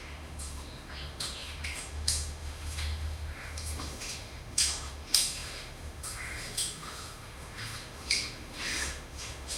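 Close-up eating sounds of people eating mutton curry and rice with their hands: irregular wet chewing, smacking and sucking clicks, a few louder ones about four and a half to five and a half seconds in, over a low steady hum.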